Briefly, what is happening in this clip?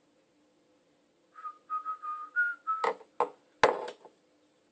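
A person whistling four or five short notes, the last a little higher.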